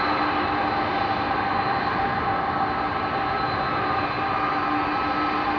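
Airbus A310-300's twin turbofan engines at taxi power: a steady jet whine of several held tones over a rushing noise as the airliner taxis by.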